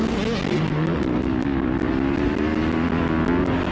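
Motocross bike engine at race pace, heard close from on the bike: the pitch rises, drops and climbs again as the rider works the throttle and shifts, then holds fairly steady.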